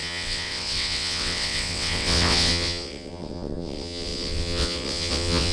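Wind rushing over the microphone of a mountain bike descending a muddy dirt trail, with tyre rumble and scattered rattles and knocks from the bike over bumps.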